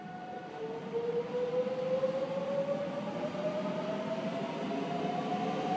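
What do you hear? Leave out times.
Electric limited express train pulling away and gathering speed.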